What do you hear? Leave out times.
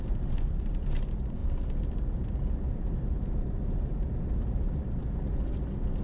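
Steady rumble of a 4x4 being driven along a gravel road, engine and tyres on loose gravel, heard from inside the cab, with a few brief knocks.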